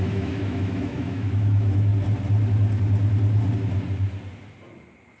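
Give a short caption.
Swapped-in 6.0-litre LS V8 in a lowered dually pickup running at idle and blipped a few times.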